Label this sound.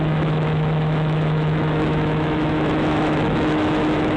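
RC airplane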